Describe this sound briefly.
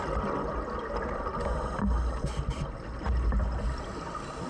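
Scuba diver's exhaled bubbles and regulator breathing heard underwater.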